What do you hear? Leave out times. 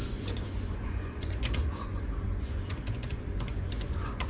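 Scattered, irregular light clicks and taps, over a steady low hum.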